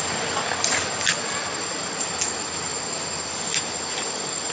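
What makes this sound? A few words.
clicks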